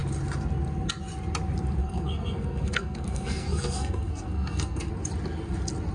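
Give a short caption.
Scattered light clinks of cutlery against dishes over a steady low hum with a faint held tone.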